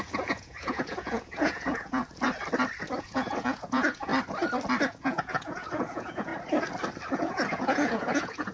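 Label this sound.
duck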